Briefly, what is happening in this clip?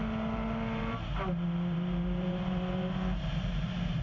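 Subaru rally car's flat-four engine heard from inside the cabin, pulling hard on a gravel road, its pitch climbing under acceleration and dropping sharply at each upshift several times. Under it runs the steady hiss and rattle of gravel under the tyres.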